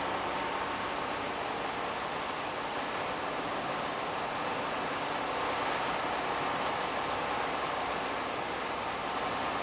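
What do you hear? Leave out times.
Plastic film washing line running: a steady mechanical drone of its motors mixed with water churning in the washing tanks.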